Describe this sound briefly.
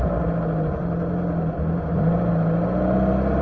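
Lada Niva's engine pulling off-road, heard from a camera on the bonnet.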